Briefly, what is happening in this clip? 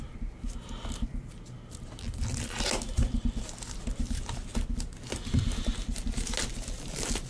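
Foil trading-card pack wrapper crinkling and tearing as cards are handled, in irregular crackles with a few sharper snaps.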